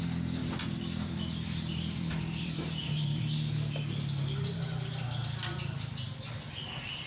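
Outdoor ambience: a low steady hum that fades over the second half, a faint continuous insect drone, a few faint bird chirps and scattered small clicks.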